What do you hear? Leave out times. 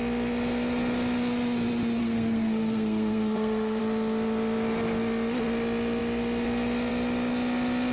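Dallara F317 Formula 3 race car's engine heard onboard at high revs on a flying lap.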